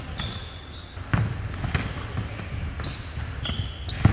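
Basketball bouncing on a wooden gym floor, about five irregular thuds, with short high sneaker squeaks on the hardwood in between.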